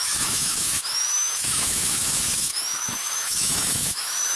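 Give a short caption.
Angle grinder with an abrasive cut-off disc cutting a row of short slits into the rim of a thin steel pail.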